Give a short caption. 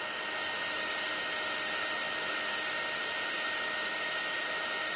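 Paint-stripping heat gun blowing steadily: a rush of air with a constant high whine from its fan. It is heating a circuit board to reflow solder.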